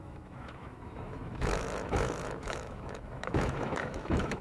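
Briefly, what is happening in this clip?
Car's engine and road noise heard from inside the cabin.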